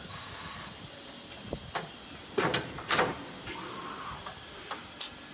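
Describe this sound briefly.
Kira HPC-30V CNC tap-and-drill centre running.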